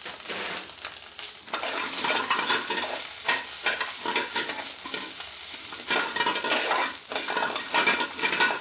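Pre-cooked spinach and onions frying in hot oil in a metal frying pan, sizzling while a large metal spoon stirs and tosses them, with scraping and clinks of the spoon against the pan. The sizzle grows louder from about one and a half seconds in and comes and goes in loud spells as the greens are turned over.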